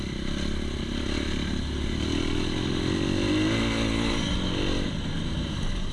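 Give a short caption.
2019 Kawasaki KX250 motocross bike's four-stroke single-cylinder engine revving up and easing off as it is ridden over a dirt track, heard close up from the bike.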